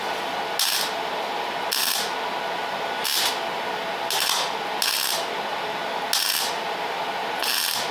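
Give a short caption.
Metalwork on a steel car firewall being plug-welded in.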